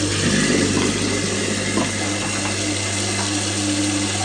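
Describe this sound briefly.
Kitchen mixer tap running at full flow into a ceramic sink, splashing into and filling the dirty-water tank of a Bissell CrossWave as it is rinsed out. The water sound swells now and then as the tank fills and is swirled, over a steady low hum.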